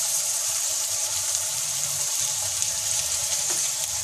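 Desi ghee sizzling steadily in a kadhai over a low-to-medium gas flame, frying cumin, cashews, raisins and boiled peas.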